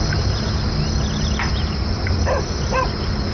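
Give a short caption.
Outdoor ambience: a steady, high insect drone, crickets, over a low hum.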